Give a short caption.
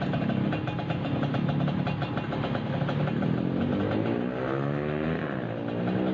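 Two two-stroke motorcycle engines, a Yamaha RX King and a Kawasaki Ninja 150, running steadily together at idle during a side-by-side fuel-consumption test, with the fast crackling rattle of two-stroke singles and twins.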